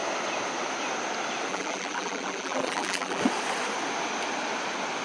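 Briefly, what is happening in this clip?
Steady rush of river water running over rocks.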